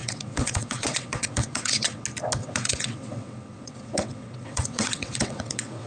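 Computer keyboard keys tapped in quick, uneven runs, with a pause of about a second and a half in the middle.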